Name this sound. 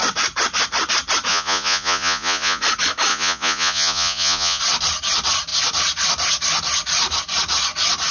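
sandpaper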